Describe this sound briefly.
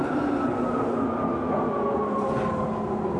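Tokyu 8500 series electric train's motors and gears whining steadily down in pitch as it slows for a station, over rumble and rail clatter.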